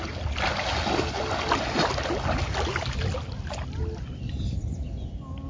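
Water sloshing and splashing as a person wades through shallow floodwater and moves things in it, busiest in the first four seconds and quieter after.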